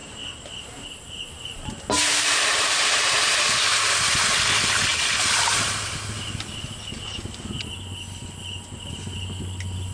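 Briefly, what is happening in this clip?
Water poured into a hot iron wok over a wood fire, hissing loudly as it flashes to steam.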